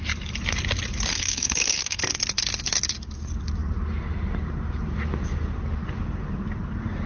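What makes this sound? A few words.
floor mat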